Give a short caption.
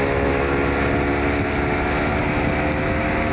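Motorboat engine running at steady high throttle while towing an inflatable tube, with water rushing and splashing past the hull.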